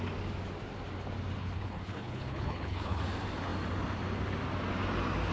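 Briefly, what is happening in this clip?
Street traffic.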